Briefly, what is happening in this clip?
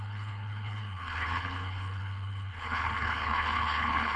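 Short course kart's Briggs & Stratton engine running at steady speeds. Its pitch steps up or down a few times.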